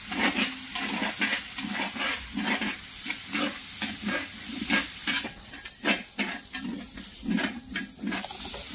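Food frying and sizzling in a big pot while a large spoon stirs and scrapes it, about two strokes a second. The sizzle settles into a steadier hiss near the end.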